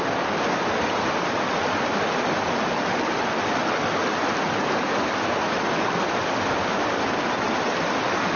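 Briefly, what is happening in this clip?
Shallow river rushing steadily over stones.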